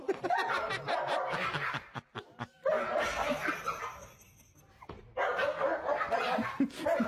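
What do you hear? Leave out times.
People laughing in three bursts, mixed with a dog barking during rough play.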